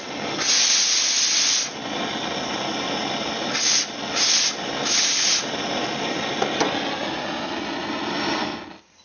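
Steam hissing out of the open valve of a homemade steam boiler built from a blowtorch gas bottle, with several louder spurts. The pressure is being released, and the hiss cuts off suddenly about eight and a half seconds in.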